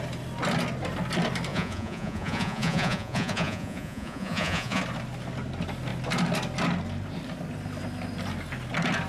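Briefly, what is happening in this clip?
Mini excavator's diesel engine running steadily.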